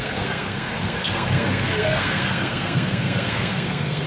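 Soft hiss of a hand-pump pressure sprayer misting potted plants, a little stronger between one and two and a half seconds in, over a steady low background rumble.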